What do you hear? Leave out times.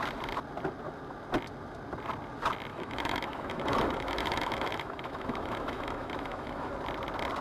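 Jeep Wrangler's engine running as it crawls over a rough, rocky dirt trail, heard from inside the cab, with scattered sharp knocks and rattles as the vehicle jolts over rocks and ruts.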